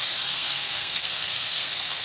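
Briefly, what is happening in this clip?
Seasoned chicken leg steaks sizzling as they fry in a little oil in a frying pan.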